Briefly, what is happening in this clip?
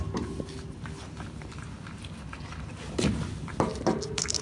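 A kitten playing in a wire pen, batting a ball toy hanging on a string and scrambling on the bedding.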